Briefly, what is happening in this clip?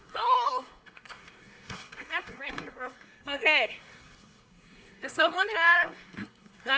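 Human voices calling out from a distance: several short calls with quiet pauses between.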